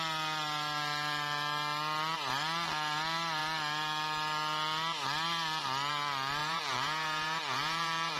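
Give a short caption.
Stihl MS 381 two-stroke chainsaw ripping lengthwise through a teak log at full throttle.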